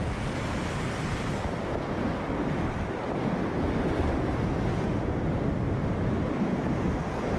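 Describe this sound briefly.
Loud, steady rush of whitewater rapids heard from inside a kayak, with water splashing and buffeting the action camera's microphone.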